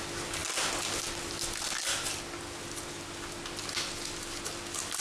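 Plastic shrink-wrap film on a boxed DVD set rustling and crinkling under the fingers as it is handled and picked at, in about five short crinkles.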